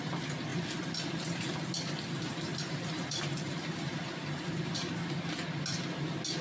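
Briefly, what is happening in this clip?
A metal ladle clinking and scraping against a stainless-steel wok as sliced shallots and garlic fry in oil, over a steady low hum.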